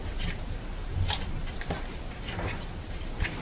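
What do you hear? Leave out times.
Kitchen knife slicing along the backbone of a whole whitefish to start a fillet, making faint, irregular small clicks and scrapes as the blade works through skin and flesh.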